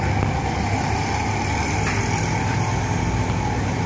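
A steady low mechanical hum under an even background rush, unchanging throughout.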